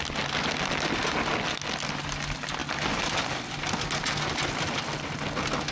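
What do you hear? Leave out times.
Hardwood pellets pouring from a bag into a pellet smoker's metal hopper.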